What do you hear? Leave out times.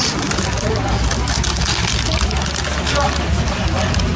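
Paper wrapper of a döner crinkling and rustling in the hands close to the microphone, many short crackles, over a steady low street rumble and faint background voices.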